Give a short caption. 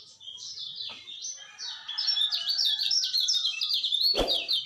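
A kecial kuning (Lombok white-eye) giving a fast, chattering run of sharp, falling 'ciak' chirps, the male's excited call used to provoke other birds into singing.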